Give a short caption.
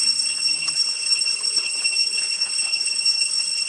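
Steady, high-pitched insect drone typical of cicadas.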